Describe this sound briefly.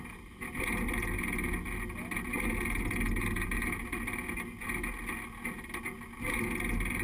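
Narrow-gauge steam locomotive standing still, heard from up at the front of the engine.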